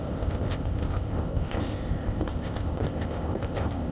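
Footsteps of a person walking, a few light irregular taps starting a little under two seconds in, over a low steady rumble.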